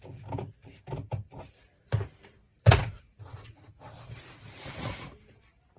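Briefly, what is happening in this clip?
Scissors snipping through Ankara print cotton fabric in repeated, irregular cuts, with the fabric rustling as it is handled.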